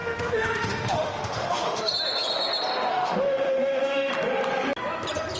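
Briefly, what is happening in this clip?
Live basketball game sound echoing in a large, mostly empty arena: the ball bouncing on the hardwood, short squeaks and knocks of play, and players and coaches calling out.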